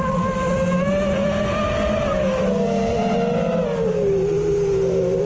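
Quadcopter motors and propellers whining, heard from the camera on the quad itself, the pitch rising and falling with the throttle: it dips lower about two thirds through and climbs again near the end. A low rumbling hum runs underneath.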